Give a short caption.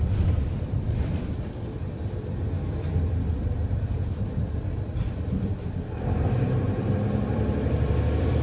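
Mercedes-Benz Citaro O530 bus heard from inside while under way: its diesel engine and six-speed ZF Ecomat automatic gearbox give a steady low drone, with a few short knocks from the body.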